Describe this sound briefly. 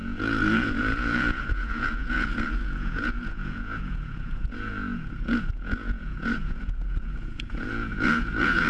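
Dirt bike engine running under load, revving up and down repeatedly with the throttle, with a steady high whine alongside.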